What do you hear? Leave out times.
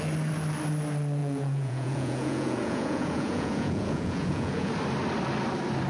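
Twin-engine propeller airplane droning steadily in low flight, the engine note fading and returning.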